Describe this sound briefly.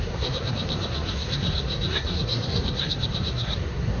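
Nestling birds begging.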